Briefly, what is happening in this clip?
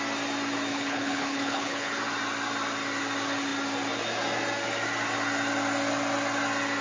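Hoover Concept upright vacuum cleaner running steadily, a continuous motor hum with a rushing of air over it.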